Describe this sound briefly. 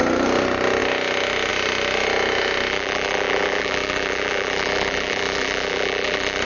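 Pneumatic rivet gun hammering a red-hot rivet into a streetcar's metal frame: a steady, rapid machine-gun hammering with no break.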